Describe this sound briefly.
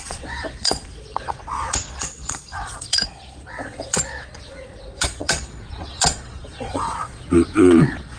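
A farrier's hammer tapping nails through an iron horseshoe into a horse's hoof: sharp metallic strikes in quick, irregular runs.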